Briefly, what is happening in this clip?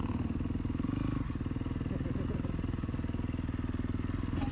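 A motor vehicle engine running.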